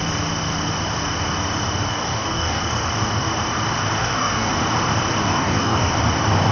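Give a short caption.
Steady high chirring of insects over a low hum.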